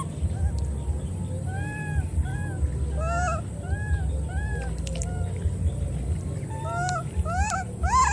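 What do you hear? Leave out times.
Baby monkeys giving short, high, rising-and-falling cries, one at a time and in quick runs of three or four, over a steady low rumble.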